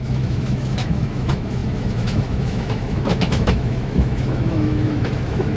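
Airliner cabin ambience on a parked plane: a steady low hum, with scattered sharp clicks and knocks from passengers moving about in the aisle.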